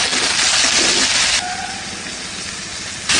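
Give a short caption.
Sliced onions sizzling as they hit hot oil in an iron kadai and fry, stirred and scraped with a metal spatula.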